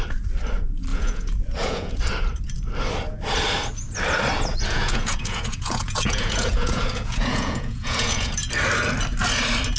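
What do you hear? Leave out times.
A climber's heavy, rapid breathing close to the microphone: quick, rhythmic breaths of hard exertion mid-climb, over a steady low rumble.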